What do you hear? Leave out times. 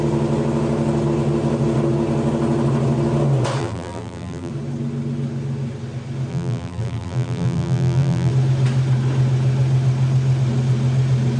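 Hyundai Genesis Coupe 3.8's V6 engine running at low speed while the car is driven out of the garage.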